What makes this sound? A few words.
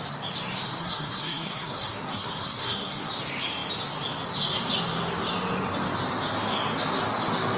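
birds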